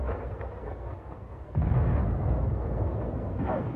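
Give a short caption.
Artillery shell explosions on an old film soundtrack.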